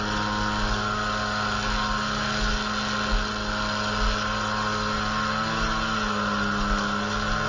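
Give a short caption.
Gas string trimmer's small engine running at full speed while edging grass.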